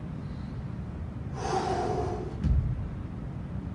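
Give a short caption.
A man breathing out audibly and evenly while holding a strenuous exercise.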